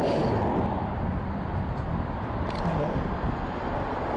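Steady rushing road noise from riding alongside a busy traffic lane, with a car passing just at the start.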